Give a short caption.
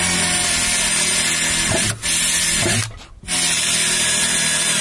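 Cordless drill with a long twist bit boring a row of closely spaced holes through a wooden board to rough out slots.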